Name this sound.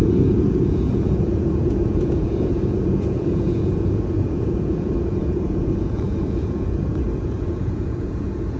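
diesel train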